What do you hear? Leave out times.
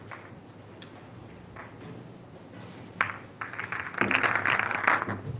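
Billiard balls clicking against each other now and then as the referee gathers and racks them in the triangle for the next frame.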